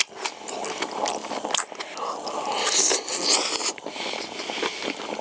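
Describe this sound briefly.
Close-miked chewing of grilled beef tongue.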